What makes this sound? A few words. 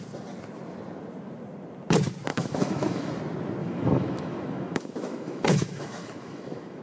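fireworks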